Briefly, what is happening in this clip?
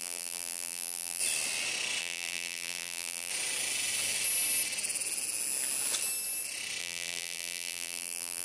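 Dense rainforest insect chorus, a steady high-pitched shrilling.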